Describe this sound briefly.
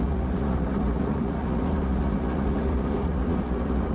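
Steady cabin noise of an Opel Blazer cruising at about 100 km/h: engine, tyre and wind drone with a steady low hum, heard from inside the car.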